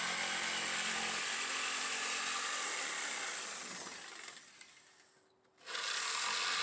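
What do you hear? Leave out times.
Corded jigsaw cutting through plywood, running steadily with a high whine.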